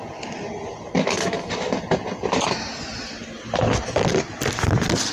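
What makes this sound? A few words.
metal beads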